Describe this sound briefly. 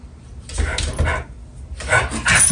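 Two small dogs barking in frantic bouts, alarm-barking at the mail carrier at the door.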